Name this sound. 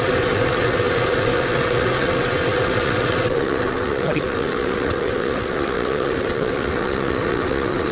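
milling machine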